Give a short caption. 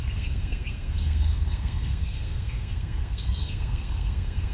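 Outdoor pond-side ambience: a steady low rumble and a thin steady high whine.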